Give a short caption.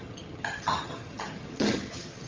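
A man's scattered short bursts of breathy laughter, gasps and coughs, with quiet gaps between them, as he lies on the floor collapsed from laughing.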